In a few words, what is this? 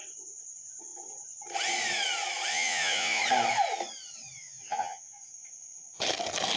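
electric drill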